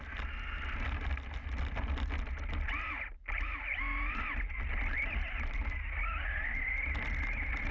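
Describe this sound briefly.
Electric RC truck's motor and gears whining from on board, the whine rising and falling in pitch as the throttle changes, over a steady low rumble of wind and tyres on wet slush.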